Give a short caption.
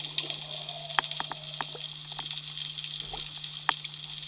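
Underwater ambience: a dense, steady crackle of tiny clicks with sharper ticks scattered through, over a steady low hum.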